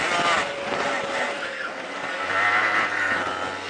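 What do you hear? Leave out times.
Onboard sound of a racing kart's 100cc two-stroke engine revving hard, its pitch rising along the straights and falling as the driver lifts for corners.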